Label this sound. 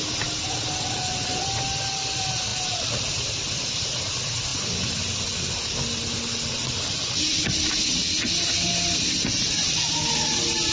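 hoe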